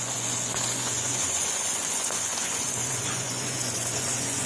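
Marinated chicken quarters sizzling on a hot grill: a steady, rain-like hiss with two sharp pops, one about a second in and one past two seconds.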